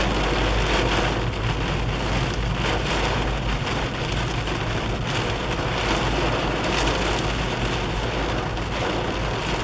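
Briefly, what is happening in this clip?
Heavy rain pelting a car's windscreen and roof, heard from inside the moving car as a dense, steady hiss.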